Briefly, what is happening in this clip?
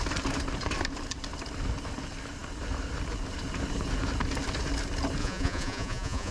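Mountain bike riding along a forest trail: steady rumble of tyres and air on the bike-mounted camera.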